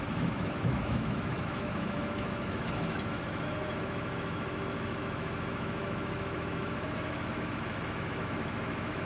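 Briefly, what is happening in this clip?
Diesel engines of heavy earthmoving machinery running steadily.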